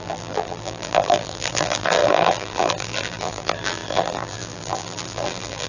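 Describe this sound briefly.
Handheld soldering gun humming steadily while its tip works a transistor leg on a circuit board, with small clicks and taps of metal tweezers.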